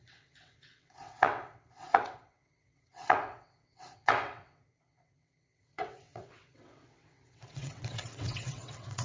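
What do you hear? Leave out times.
Cleaver chopping squash on a plastic cutting board.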